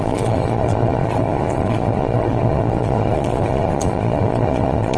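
Steady low drone of an idling car heard inside the cabin, with faint crunches and smacks of a man biting into and chewing a soft fast-food taco.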